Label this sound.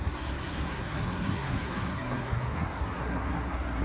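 traffic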